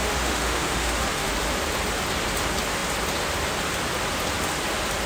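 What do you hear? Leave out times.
Steady rain: an even hiss with scattered faint drop ticks and a low rumble underneath.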